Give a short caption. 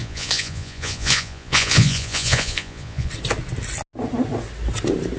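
Clear plastic packaging bag crinkling and tearing as it is handled and opened, a dense run of crackles broken by two abrupt cut-outs.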